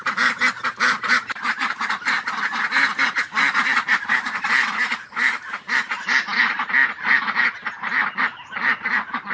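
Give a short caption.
A flock of domestic ducks quacking without a break, many calls overlapping into a dense chatter.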